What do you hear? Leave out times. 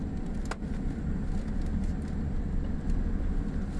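Cabin noise inside a Boeing 787-8 taxiing after landing: a steady low rumble from the engines at idle and the aircraft rolling along the taxiway.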